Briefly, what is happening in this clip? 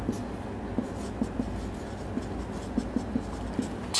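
Marker pen writing on a whiteboard: a quiet run of small scratches and taps as words are written.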